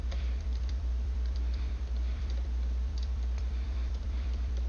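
Soft, irregular keystrokes on a computer keyboard as a line of code is typed, over a steady low hum.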